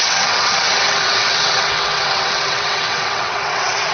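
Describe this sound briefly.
John Deere 6105R tractor running steadily while spreading mineral fertiliser with a Rauch Axis M twin-disc spreader, its engine note carrying a few steady tones.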